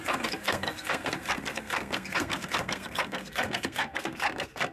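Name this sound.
clicking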